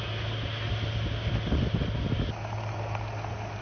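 Boat engine running steadily under way, a constant low hum, with wind buffeting the microphone; the wind rumble stops abruptly about halfway through.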